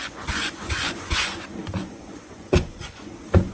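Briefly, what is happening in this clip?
Kitchen handling work.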